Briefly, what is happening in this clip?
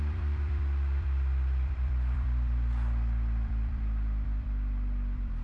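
1994 Nissan Primera P10's 1.6-litre four-cylinder engine under way. The revs sink slowly.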